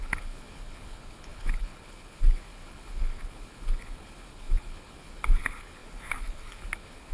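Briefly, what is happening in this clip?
Footsteps of a person walking through tussock grass.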